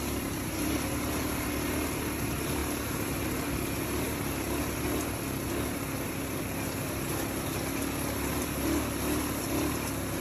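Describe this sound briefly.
An ATV engine running steadily under way.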